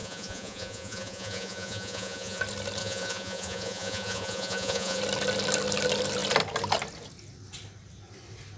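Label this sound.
water flow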